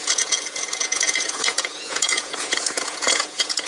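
Screwdriver turning out small screws from the plastic housing of an electric iron, with hands handling the iron: light scraping and irregular small metallic clicks and ticks.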